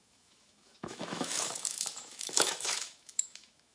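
Costume jewelry dropped and clattering: a sudden rattle of many small hard pieces striking each other and a surface, starting about a second in and lasting about two seconds.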